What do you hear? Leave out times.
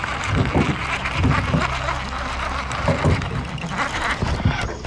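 Bow-mounted electric trolling motor running with a steady low hum.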